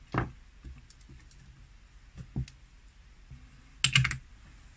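Light handling of small makeup containers and tools on a table: a few soft taps and knocks, then a quick cluster of sharp clicks about four seconds in.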